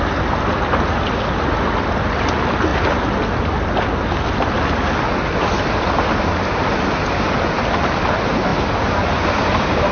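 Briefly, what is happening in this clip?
Steady harbour ambience: wind and water noise over a low, even engine drone, with no clear single event.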